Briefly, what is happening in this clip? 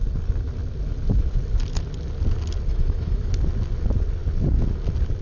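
Steady low rumble of wind and road noise from a camera moving along a wet road.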